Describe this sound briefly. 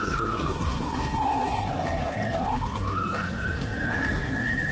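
A siren wailing slowly up and down.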